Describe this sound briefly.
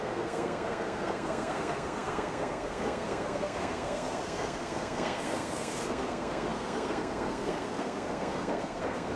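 R68 subway train entering an underground station and running along the platform: a steady noise of steel wheels on rail, with faint clicks over the rail joints.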